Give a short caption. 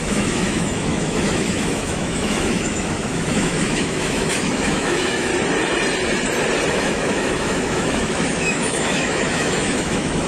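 Freight train of covered wagons passing at speed, a loud, steady noise of wheels running on the rails.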